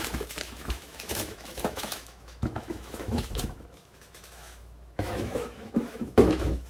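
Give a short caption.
Cardboard box and bubble-wrap packaging handled and torn open by hand: irregular crinkling, rustling and tearing, with a utility knife slicing through the bubble wrap.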